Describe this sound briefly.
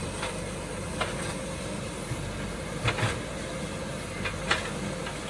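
A diesel engine running steadily under a JCB 3DX backhoe loader as it works its bucket in the river. Sharp knocks and clacks come in clusters through the first two thirds.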